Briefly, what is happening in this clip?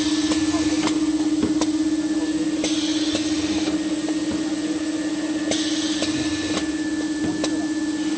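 Automatic band saw maxi roll paper cutting machine running: a steady hum.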